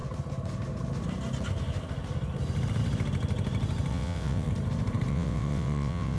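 Motorcycle running under way on a ride, a steady low engine rumble that grows slightly louder about three seconds in.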